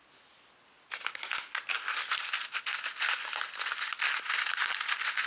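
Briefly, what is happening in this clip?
Crinkly wrapping being handled and rummaged through by hand: a few small clicks.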